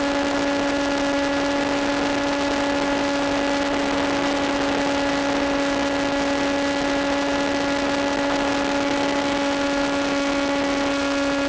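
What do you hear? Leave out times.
Electric motor and propeller of an EPP foam FPV plane in flight, a steady whine that tracks motor speed.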